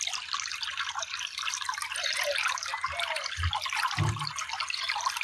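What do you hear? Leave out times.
Shallow spring water gurgling and trickling over rocks and pebbles.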